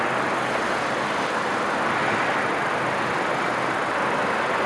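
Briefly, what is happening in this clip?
Steady distant city traffic noise, an even rush with a faint low hum and no bangs.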